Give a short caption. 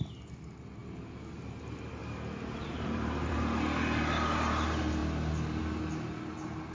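A motor vehicle passing by.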